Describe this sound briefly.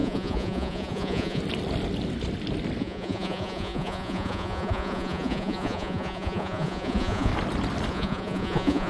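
Steady wind buffeting the microphone, with river water washing against the bank underneath.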